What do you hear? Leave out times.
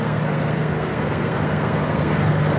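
Heavy truck diesel engines running as trucks drive past one after another.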